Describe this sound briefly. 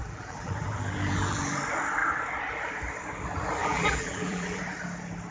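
Vehicle engine running with road noise while riding in slow traffic, the engine note picking up at times.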